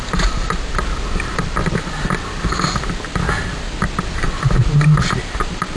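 Low rumble from wind and road on a bicycle-mounted camera as the bike rolls slowly, with scattered light clicks and rattles, about three or four a second, at no even spacing.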